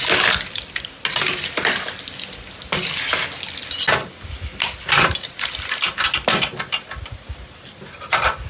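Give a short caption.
Metal ladle and fork clinking and scraping against a bowl as spiced salmon pieces are stirred in their marinade. The clinks come irregularly, with soft handling knocks between them.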